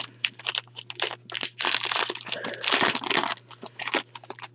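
Foil trading-card pack wrapper crinkling and tearing in irregular bursts as gloved hands rip it open and slide the cards out.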